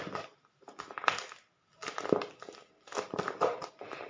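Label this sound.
paper squishy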